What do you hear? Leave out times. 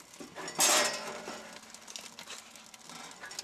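Objects being handled: an irregular run of clinks, knocks and rustling.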